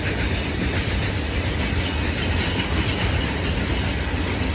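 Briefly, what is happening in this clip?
Long freight train of covered goods wagons rolling past close by: steady, loud noise of wheels running over the rails.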